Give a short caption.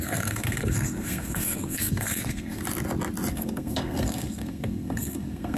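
Hot water pouring quietly into a paper instant-noodle cup.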